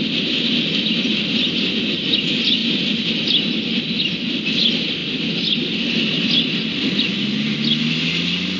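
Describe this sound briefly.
Freight train's wheels on the rails as the last cars roll away: a steady rumble and hiss with short high squeals every so often.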